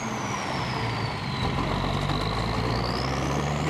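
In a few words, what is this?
truck engine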